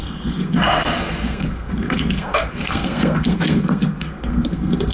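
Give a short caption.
Light clicks and scrapes of small metal parts being handled as a circlip is worked into place with circlip pliers.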